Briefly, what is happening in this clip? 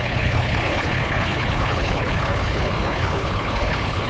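Heavy fire rescue truck's diesel engine running with a steady low drone as the truck rolls slowly past at close range.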